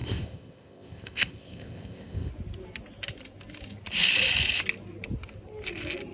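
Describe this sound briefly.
Small clicks and taps of a die-cast metal toy taxi being handled, its hinged doors opened and snapped shut. A short rasping noise.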